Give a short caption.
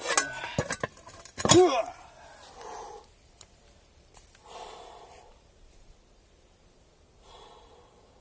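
A steel spade digging and levering against a buried metal safe.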